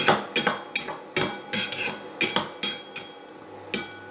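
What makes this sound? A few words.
spatula in pan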